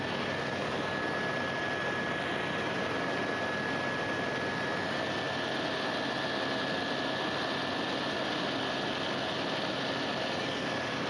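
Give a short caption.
Helicopter in flight, heard from inside the cabin: a steady, loud engine and rotor drone with a constant high whine.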